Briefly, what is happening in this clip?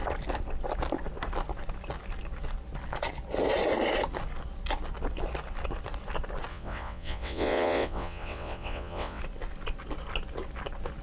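Rice noodles being slurped up from broth, close to the microphone: five slurps.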